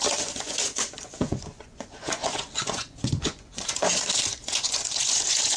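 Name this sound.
plastic wrapper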